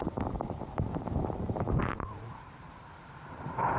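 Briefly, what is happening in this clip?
Thunder during a heavy snowfall (thundersnow).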